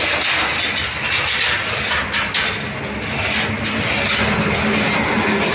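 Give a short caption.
Irregular metal knocks and clanks from handling the heavy steel water tank and its lifting gear, over a steady low engine hum.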